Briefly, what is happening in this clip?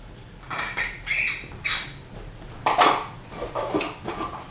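Cookware and utensils being handled while cooking: scraping, clinks and knocks.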